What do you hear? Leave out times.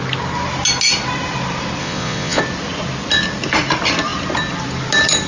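Metal spoons clinking against small porcelain bowls: irregular single taps as liquid is spooned into a bowl of sauce.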